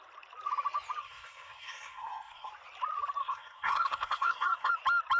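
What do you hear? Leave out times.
Female zebra dove (local perkutut) calling.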